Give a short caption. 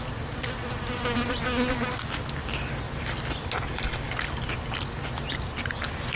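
Close-miked biting and chewing of a soft tortilla taco bowl filled with beef, iceberg lettuce and salsa, with scattered crisp crunches from the lettuce.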